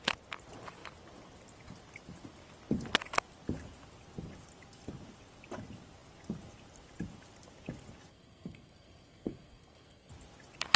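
A small creek flowing faintly, with short low plops about every three-quarters of a second through the middle and a few sharp clicks near the start and the end.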